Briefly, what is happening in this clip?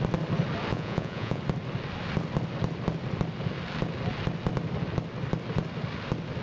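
Fireworks display going off continuously.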